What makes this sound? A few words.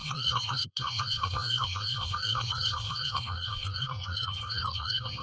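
siren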